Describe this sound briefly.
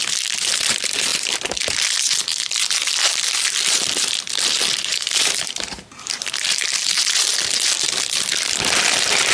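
Wrappers of 2022 Bowman Draft Jumbo baseball card packs crinkling and tearing as the packs are ripped open by hand.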